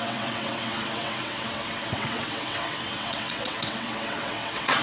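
Small metal watch parts of an Omega Seamaster clicking under the fingers as they are pressed and worked at the case edge: four quick light clicks about three seconds in, then a single louder click near the end.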